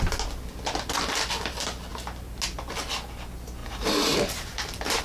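Plastic jerky bag crinkling and rustling as it is handled and opened: a string of short, sharp crinkles with a louder rustle about three and a half seconds in.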